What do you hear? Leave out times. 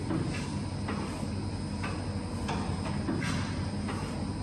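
Multimatic MUS G four-row dough divider-rounder running.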